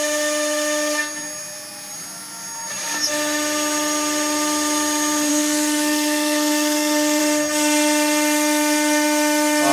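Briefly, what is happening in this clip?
CNC router spindle running with a steady whine while its bit cuts star outlines into a wood board.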